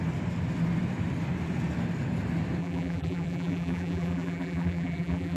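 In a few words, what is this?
train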